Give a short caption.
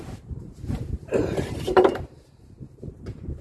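Metal pointing tools clinking and scraping against a mortar hawk and a metal bucket during brick repointing, in irregular knocks and scrapes.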